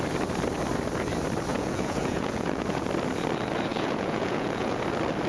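Steady noise of a tour boat under way: its engine running, with wind buffeting the microphone.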